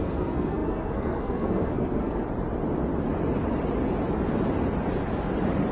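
Deep, steady rumbling of a nuclear explosion and its blast wind, growing slightly louder near the end.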